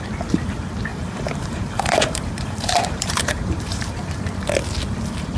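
Rhodesian Ridgeback biting at a raw tiger prawn, its teeth crunching on the shell in a few sharp clicks, the loudest two about two and three seconds in, with fainter ones after.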